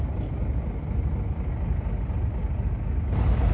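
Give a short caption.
Diesel engine of a Scania truck running as it pulls away, towing a trailer loaded with a folded funfair ride.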